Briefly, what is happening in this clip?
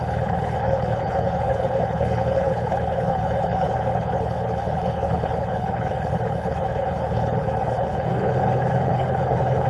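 Outboard motors of a group of motorized inflatable boats running on the river.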